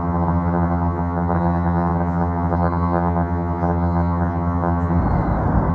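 Steady low outdoor background noise, with a small bird's short high call repeated four times about a second apart.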